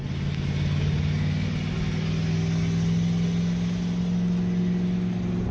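Old Chevy grain truck's engine at full throttle, pulling hard in gear just after a shift, its pitch climbing slowly and steadily as the loaded truck gains speed.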